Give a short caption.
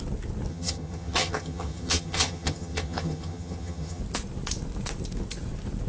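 Wood logs burning in a fireplace, crackling and popping steadily over a low, even rumble.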